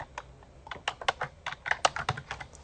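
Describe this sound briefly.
Typing on a computer keyboard in bursts of quick keystrokes with short pauses between words.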